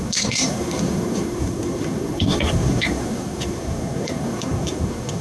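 Plastic fastener tape (3M Dual Lock) handled in the fingers, giving a few short crinkling, crackling bursts around half a second, one second and two and a half seconds in.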